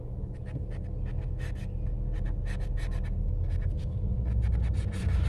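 Marker pen writing on paper on a clipboard: a quick, irregular run of short strokes, over a steady low hum.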